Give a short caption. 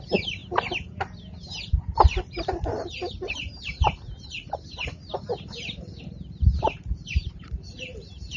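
Domestic chickens feeding: a hen clucking while her chicks keep up a stream of short, high peeps.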